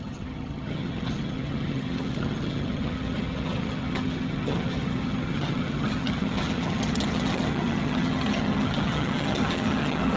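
Jeep Wrangler engine running at low speed as it crawls along a forest trail, growing steadily louder as it approaches. Scattered sharp snaps of twigs under the tyres come more often in the second half.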